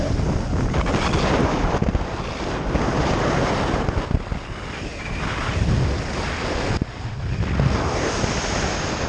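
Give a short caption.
Loud rushing wind buffeting the microphone of a camera worn by a speed flyer in fast flight under a small speed-flying wing, surging and easing.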